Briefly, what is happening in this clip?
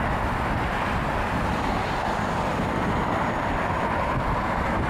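Road traffic at an intersection: cars passing with a steady noise of tyres and engines that swells louder as vehicles go by, several times.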